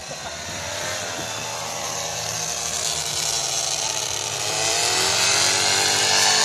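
Paramotor engine and propeller running in flight; the engine pitch sags then climbs again about four and a half seconds in, growing louder toward the end.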